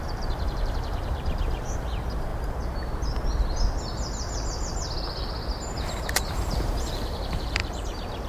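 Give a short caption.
Shallow river water running steadily over stones and weed, with small birds chirping and trilling throughout.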